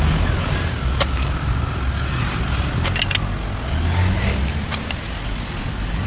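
Scattered metallic clicks and clinks of a wrench undoing the crankcase bolts on a Yamaha 15 hp outboard powerhead, with a quick cluster of clicks about halfway through, over a steady low rumble.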